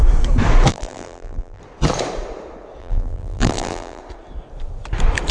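Two shotgun shots about a second and a half apart, each a sharp crack. Footsteps crunch on dry leaves and twigs at the start and again near the end.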